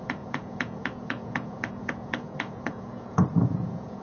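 Steady clicking, about four a second, from a tool working at a stuck screw on a carburetor, stopping near three seconds in, then a louder double knock.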